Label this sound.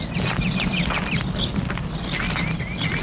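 footsteps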